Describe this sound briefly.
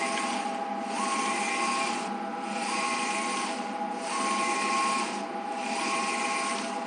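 Eco-solvent wide-format printer printing.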